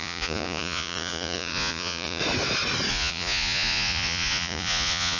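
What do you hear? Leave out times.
Steady jet-like roar of a ski-slope snowmaking gun blowing snow, with wind buffeting the microphone.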